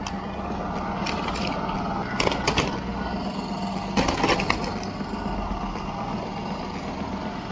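Portable generator engine running with a steady low hum, with clusters of sharp knocks and rattles about two and four seconds in.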